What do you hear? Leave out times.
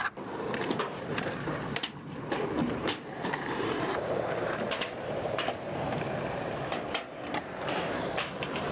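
Skateboard wheels rolling on asphalt, with repeated sharp clacks of the board's tail popping and the deck landing.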